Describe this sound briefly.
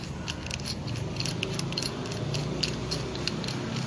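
Metal silencer being screwed onto the threaded barrel of a chrome WE Beretta M9A1 green-gas airsoft pistol.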